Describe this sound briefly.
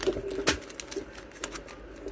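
Clear plastic packaging of sticker and memo packs crinkling and clicking as fingers handle and swap them.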